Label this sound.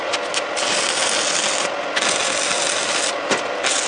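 welding arc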